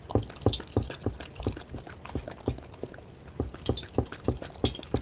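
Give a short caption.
Dog licking and chewing food from a stainless steel divided tray, with scattered clicks and licks.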